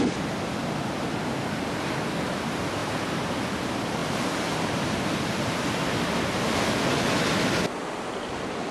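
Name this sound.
rushing noise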